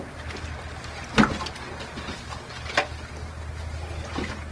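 Wooden spoon stirring soapy liquid in a metal pot, knocking sharply against the pot's side twice, about a second and a half apart, over a low steady hum.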